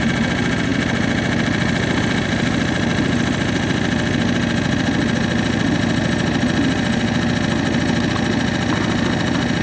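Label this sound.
boat motor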